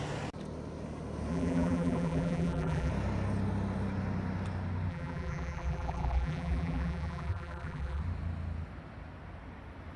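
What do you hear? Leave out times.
Road vehicle engines running close by.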